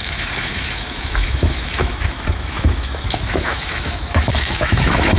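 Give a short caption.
Water spraying from a garden hose nozzle onto a horse's coat: a steady hiss of spray, with scattered small taps and spatters.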